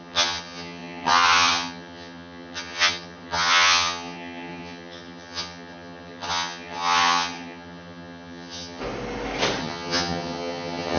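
Fresh ravioli being slid off a plastic pastry scraper onto a parchment-lined baking tray: a sharp click followed by a short rustle of paper, three times about three seconds apart. Near the end a steady kitchen hum comes up.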